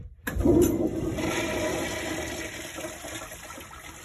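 Tankless commercial toilet with a flushometer valve flushing. A sudden loud rush of water starts about half a second in, then eases slowly as the bowl swirls.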